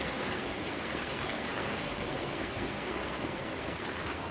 Fuxing Rd., 福興村 - Waterwheel
Waterwheel, Streams of sound, Hot weather
Zoom H2n MS+XY
Hualien County, Taiwan